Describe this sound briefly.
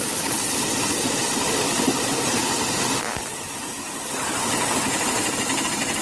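Ride-on live steam miniature locomotive running along its track: a steady, dense noise of the running gear and steam, dipping briefly several times.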